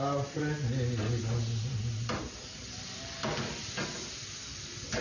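Chicken, sausage and white wine sizzling steadily in a frying pan as the wine cooks off. A man hums for the first two seconds, and a few short clicks follow.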